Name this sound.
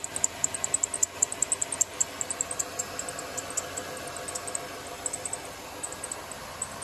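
drive belt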